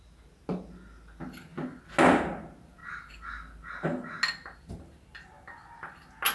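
A metal spoon scraping and tapping flour out of a small glass bowl onto a ceramic plate: scattered clinks and knocks, the loudest about two seconds in, some with a brief high ring.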